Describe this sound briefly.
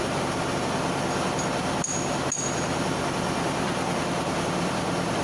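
Steady drone of running engine-room machinery, with light metallic clinks of spanners against the compressor's cooler fittings as its nuts are tightened.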